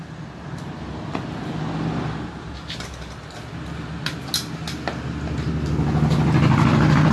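A motor vehicle engine humming, growing steadily louder over the last few seconds, with a few light clicks and knocks along the way.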